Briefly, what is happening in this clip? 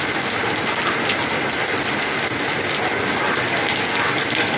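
Heavy rain falling steadily, hissing and splashing on waterlogged ground, with many sharp ticks of nearby drops hitting close by.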